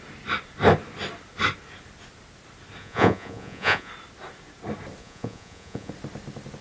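A series of sharp clicks and taps from a small plastic compressor start relay being handled in the hand, then fainter quick ticking toward the end.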